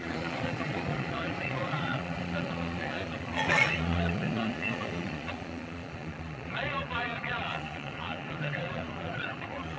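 Heavy diesel engines of a large mining haul truck and a Tata Hitachi 1900 hydraulic excavator running steadily as the truck moves into loading position, with a loud sudden clatter about four seconds in.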